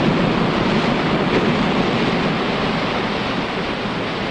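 Steady rushing noise of sea surf, a little louder in the first couple of seconds and easing off after.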